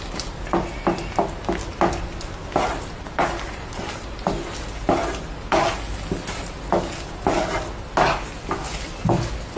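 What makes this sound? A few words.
stirring spatula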